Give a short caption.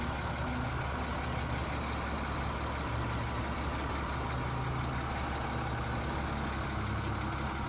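2001 International 4700 truck engine idling steadily, heard up close while walking around the truck.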